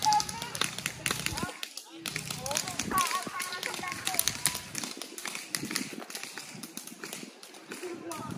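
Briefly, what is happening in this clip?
Voices of several people calling out across an open field.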